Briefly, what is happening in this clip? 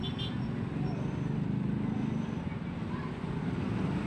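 Street traffic: the engines of motorcycles and motorcycle-sidecar tricycles running steadily and swelling as they pass close by, with people talking among them.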